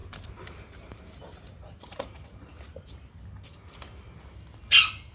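Dog mouthing and chewing a raw salmon head: scattered small clicks and crunches of teeth on the fish head, with one loud, sharp crunch about five seconds in.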